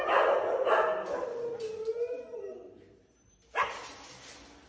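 Dogs howling and whining in loud, wavering cries that fade out about two and a half seconds in, followed by one sharp knock a little before four seconds in.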